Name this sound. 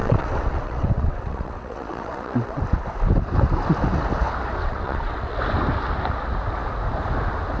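wind and surf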